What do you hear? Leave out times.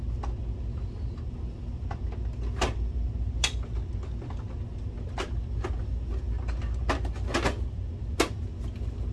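Scattered light clicks and knocks of plastic parts as a projector's ribbon cable is reconnected and its plastic top cover is fitted.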